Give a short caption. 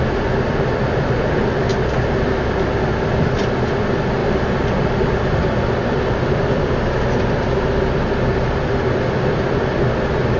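Electric router motor running steadily, a continuous whine at one constant pitch.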